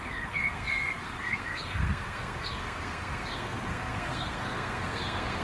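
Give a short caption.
Small birds chirping and singing over steady outdoor background noise.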